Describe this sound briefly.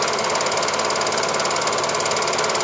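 Film projector running: a steady, unchanging mechanical clatter and whirr from its film-advance mechanism and motor.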